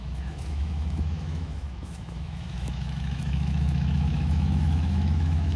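An engine running low and steady in the background, growing louder over the second half, with a sharp click right at the start.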